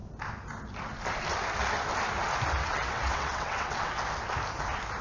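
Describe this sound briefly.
Audience applauding.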